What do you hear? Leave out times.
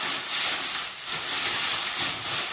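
A plastic shopping bag crinkling and rustling as it is handled and adjusted over wet hair, an uneven, faint crackle that comes and goes.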